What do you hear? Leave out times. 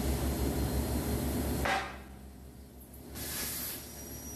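Industrial CNC plasma cutting table at work.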